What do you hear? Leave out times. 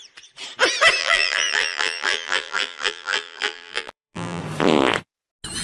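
Cats' vocal sounds: rapid, stuttering laugh-like calls in several runs, with short gaps between them.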